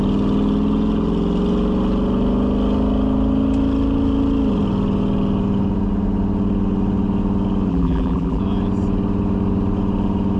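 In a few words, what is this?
car engine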